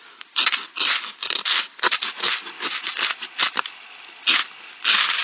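A tiny FireFly ferro rod scraped hard with a striker in a run of quick rasping strokes, several a second at first and slower toward the end, throwing sparks onto spruce shavings to light them.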